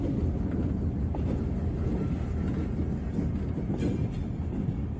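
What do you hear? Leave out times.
Two diesel freight locomotives, a CSX unit and a Norfolk Southern unit, passing close by with a heavy, steady engine rumble and rolling wheels on the rails.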